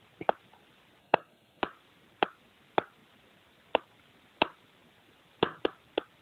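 Stylus tip tapping on a tablet screen while handwriting: about ten short, sharp clicks at an uneven pace, with near silence between them.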